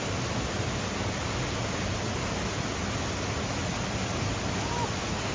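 Water pouring over a low concrete weir into a shallow river: a steady, unbroken rush of falling water.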